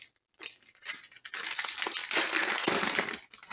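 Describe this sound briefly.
Foil trading-card pack wrappers from Panini Contenders baseball being torn open and crinkled by hand, pack after pack.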